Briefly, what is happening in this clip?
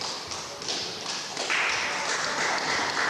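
Scattered taps and claps.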